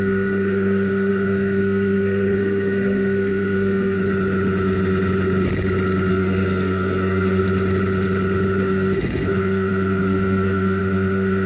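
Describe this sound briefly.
Simson Schwalbe KR51/2 scooter's 50 cc single-cylinder two-stroke engine running at a steady cruising speed while riding along. The pitch stays nearly constant.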